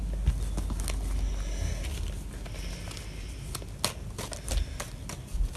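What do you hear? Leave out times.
Tarot cards being handled on a cloth-covered table: a faint run of soft card clicks and paper rustling.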